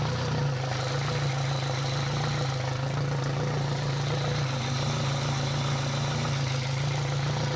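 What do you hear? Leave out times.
Yamaha F115 four-stroke outboard idling steadily while fresh water from a garden hose flushes its cooling passages: the final rinse after a chemical descaling.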